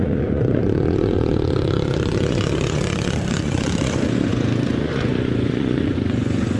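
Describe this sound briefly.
Trail bike engine running under load on a muddy dirt track, its pitch rising and falling continually as the throttle is opened and closed.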